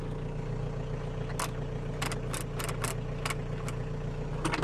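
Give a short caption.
Renault Kangoo's 1.9-litre diesel engine idling steadily in its first run after standing four years.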